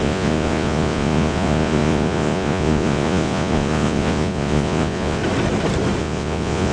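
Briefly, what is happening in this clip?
A narrow-gauge passenger train running along the track, heard from an open car: a steady rumble and clatter of wheels and cars that does not let up.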